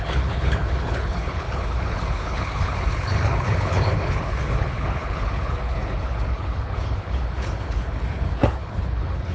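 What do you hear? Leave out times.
ČME3 diesel shunting locomotive running with a deep, steady engine rumble as it moves away along the track, with a few sharp clicks scattered through.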